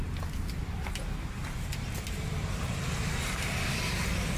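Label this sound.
truck engine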